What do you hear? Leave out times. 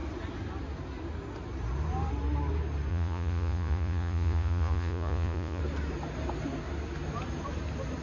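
Busy street ambience.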